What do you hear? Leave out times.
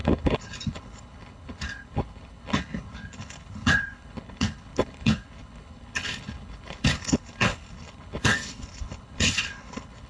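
Steel shovel blade scraping into dry, stony soil and dumping it onto a heap of stones.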